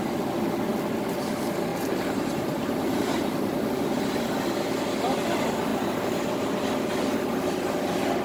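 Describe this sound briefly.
Concrete mixer truck's engine running steadily with the drum turning while concrete is discharged down the chute, with a few scattered clicks and scrapes.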